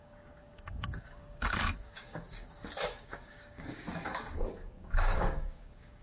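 Three sharp knocks and clunks, about one and a half, two and a half and five seconds in, the first and last loudest, with a softer rustle between the last two.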